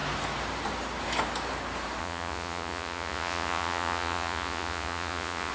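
Steady background noise with a low hum, and one sharp click about one and a half seconds in, from hands working the lock and handle parts inside a BMW E39 car door.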